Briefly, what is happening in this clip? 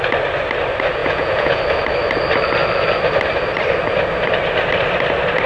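Diesel-hauled passenger train approaching: the locomotives' engine hum grows steadily louder.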